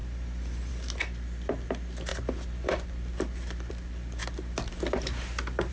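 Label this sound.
battery pack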